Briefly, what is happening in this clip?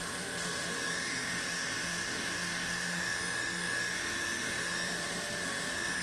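Corded electric dog grooming clipper running with a steady, even buzzing hum as it shaves close through a dog's belly and groin fur.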